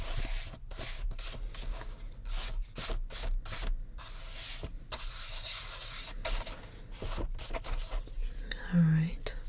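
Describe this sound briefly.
Flat bristle paintbrush stroked repeatedly over a paper journal page, laying down paint in a scratchy rubbing sound. A couple of sharp taps stand out.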